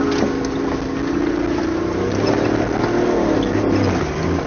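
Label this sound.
car engine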